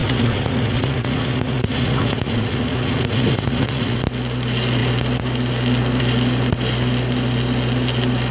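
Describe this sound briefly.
Stick (SMAW) welding arc crackling and sizzling steadily as the electrode burns, with a steady low hum underneath.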